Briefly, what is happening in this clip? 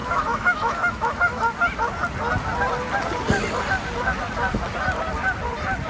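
A flock of waterbirds calling, many short calls overlapping one another without a break, over a low wind rumble on the microphone.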